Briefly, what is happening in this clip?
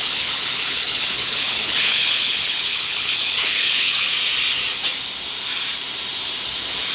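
Concrete kerb stone and paver block making press running, a steady machine noise with louder hissing spells several times as it moulds kerb stones on a steel pallet.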